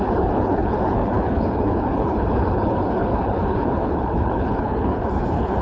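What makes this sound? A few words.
engine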